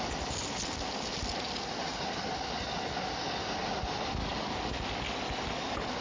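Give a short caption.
Yokosuka Line electric commuter train passing through the station.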